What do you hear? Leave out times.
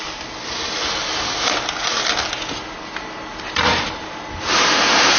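Kinetic sand being cut and cleared by hand.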